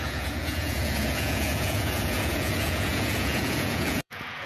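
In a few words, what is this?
freight train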